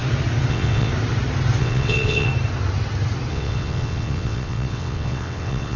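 Street traffic running steadily as a low rumble, with one short high tone about two seconds in.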